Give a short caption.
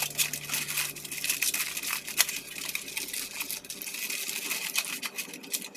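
Aluminium foil crinkling and crackling as hands fold it around a banana-leaf parcel, in a quick irregular run of small crackles.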